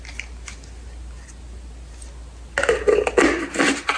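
A tumbler's lid being twisted and handled: near silence, then a quick cluster of short scrapes and clicks near the end.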